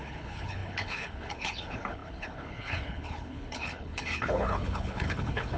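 A metal spoon stirring and scraping mixed vegetables in a nonstick frying pan on a portable gas burner, with scattered clinks and scrapes. About four seconds in, it gives way to a louder, denser rush of noise.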